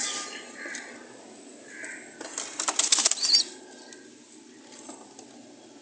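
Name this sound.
pigeon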